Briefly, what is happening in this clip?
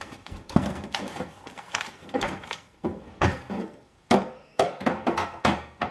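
Plastic food packaging crinkling and frozen packs knocking against plastic freezer drawers as they are handled and sorted.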